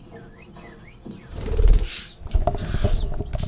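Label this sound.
budgerigar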